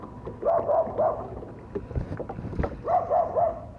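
An animal calling in two quick runs of three or four short calls, about two and a half seconds apart, with two low thuds between the runs.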